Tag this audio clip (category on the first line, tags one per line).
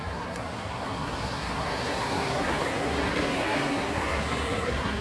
Soundscapes > Urban
car
tampere
vehicle